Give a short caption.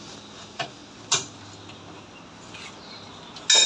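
A few sharp metallic clinks and knocks of hand tools against metal.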